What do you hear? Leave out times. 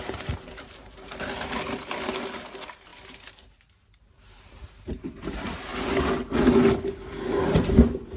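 Tissue paper rustling and crinkling as it is unfolded and pulled back by hand, in three long stretches with short quiet pauses between them.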